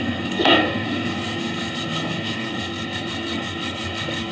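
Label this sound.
rolling pin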